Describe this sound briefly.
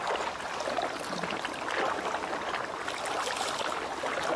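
Small waves lapping and splashing against a concrete harbour wall and the blocks at its foot: a steady, irregular water sound made of many small splashes.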